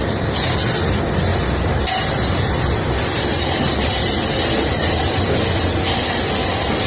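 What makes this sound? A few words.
ship engine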